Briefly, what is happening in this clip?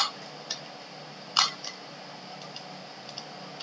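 Computer mouse and keyboard clicks, scattered and irregular.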